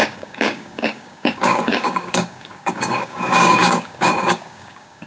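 Crunchy chewing of hard pretzels close to the microphone: a series of short, sharp crackles. About two and a half seconds in, pretzels rattle against the glass as a hand rummages in the bowl.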